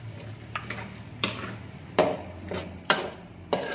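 A utensil scraping and knocking against a metal wok while stirring a wet spice sauce. The first second and a half is quiet, then come sharp strokes about two a second.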